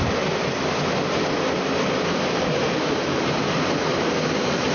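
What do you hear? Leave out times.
Limited express train running into the station over the rails, with a steady low hum and wheel noise.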